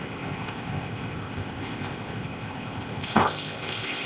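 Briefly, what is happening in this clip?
Kitchen work over a steady low hum.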